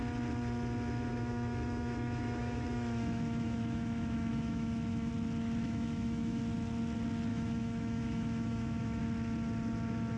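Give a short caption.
Onboard sound of an RC plane's Emax 2215 brushless motor spinning a 10x4.5 propeller at steady cruise. It holds a whine of several steady tones.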